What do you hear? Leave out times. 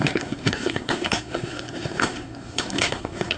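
Scattered light clicks, taps and crinkles from small plastic kitchenware being handled, as a spoon scoops powdered rice cereal into a bowl of water and mixes it.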